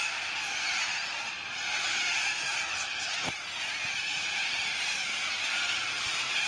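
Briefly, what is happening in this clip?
A large flock of cockatoos calling together in the treetops at their evening roost: a loud, unbroken din of many overlapping harsh calls.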